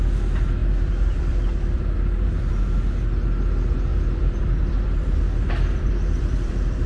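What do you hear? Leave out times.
A steady low mechanical hum and rumble, like an engine or machine running without change, with a few faint ticks over it.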